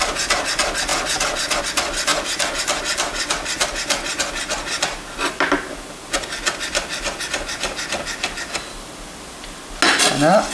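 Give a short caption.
Chef's knife rapidly chopping basil leaves on a cutting board.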